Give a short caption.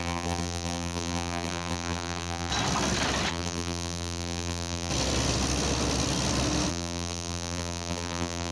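Tracked JCB hydraulic excavator's diesel engine running steadily as it digs, with a few short knocks from the bucket and earth.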